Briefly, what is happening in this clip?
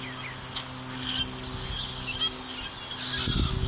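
Small birds chirping and calling in short scattered notes over a steady low hum.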